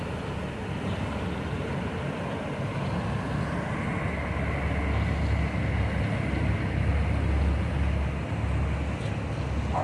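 A passing motor yacht's engines, heard as a steady low rumble with water wash, swelling about halfway through and easing near the end.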